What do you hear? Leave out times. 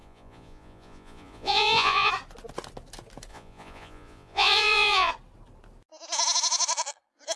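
Farm animals calling.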